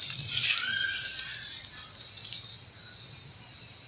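Steady high-pitched drone of insects, with a faint short whistled call about a second in.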